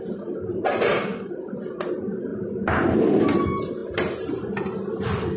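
Several sharp knocks and clatters of kitchen utensils and pans, the loudest about a second in, over a steady low hum.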